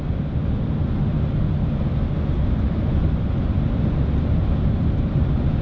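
Inside the cabin of an ABT-tuned Audi SQ7 with its V8 TDI diesel, cruising flat out at about 250 km/h: a steady, deep drone of engine, tyres and wind, even and unchanging.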